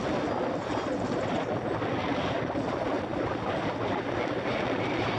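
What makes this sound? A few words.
wind noise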